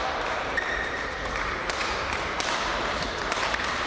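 Badminton rackets striking shuttlecocks on several courts of a large sports hall: a scatter of sharp taps over a steady background of hall noise and faint voices, with a brief squeak about half a second in.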